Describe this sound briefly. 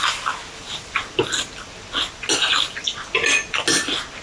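A person chewing and crunching food close to the microphone: many short, sharp crunches in quick succession, with brief pauses between mouthfuls.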